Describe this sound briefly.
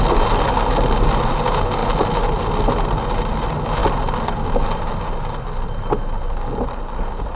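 Steady car engine and road noise heard from inside the car's cabin on a wet road.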